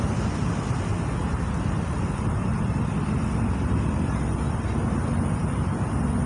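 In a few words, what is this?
ambient noise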